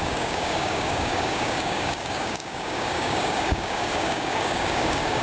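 Hurricane wind gusting through trees and buffeting the microphone: a heavy, steady rushing noise, strongest in the low range, that eases briefly about two and a half seconds in and again near the end.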